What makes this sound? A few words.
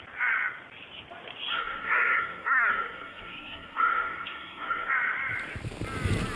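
animal call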